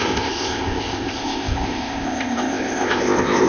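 Handheld butane torch flame blowing steadily onto a charcoal starter briquette in a barbecue grill to light it, growing slightly louder toward the end.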